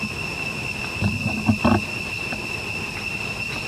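Steady high-pitched insect drone in the forest, one even tone with a fainter higher one above it. A few soft low knocks and rustles come between about one and two seconds in.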